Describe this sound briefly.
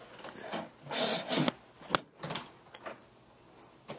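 Camera handling noise: a few brushing, rustling sounds and several sharp clicks and knocks as the camera is set down and steadied.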